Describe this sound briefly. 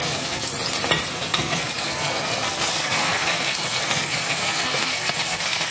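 Raw chicken pieces sizzling and frying in a nonstick pan with diced potatoes and onions, stirred with a wooden spatula. The sizzle is a steady hiss.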